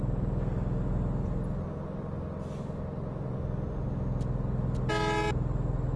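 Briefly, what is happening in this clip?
A road vehicle's engine running steadily on the move, with four short horn honks.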